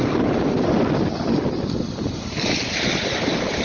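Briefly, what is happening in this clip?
Small waves washing up the beach.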